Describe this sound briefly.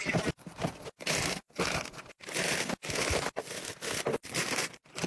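Plastic and foil candy packaging crinkling and rustling in short, irregular bursts as packs are handled and set into a cardboard box.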